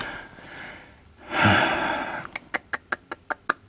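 A man's loud breathy exhale, like a sigh, about one and a half seconds in, followed near the end by a quick run of about eight light clicks.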